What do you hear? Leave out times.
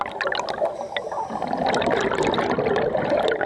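Scuba regulator breathing underwater.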